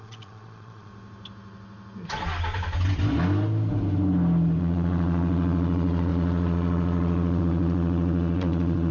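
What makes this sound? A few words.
truck engine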